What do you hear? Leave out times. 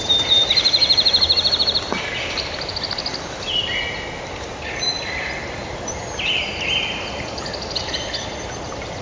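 Several songbirds singing in a dawn chorus.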